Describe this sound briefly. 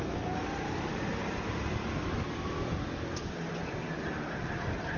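Go-kart engines running on a track, their pitch rising again and again as the karts accelerate, over a steady loud engine din.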